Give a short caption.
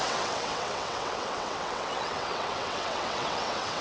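Surf breaking steadily on the beach, swelling louder a few times.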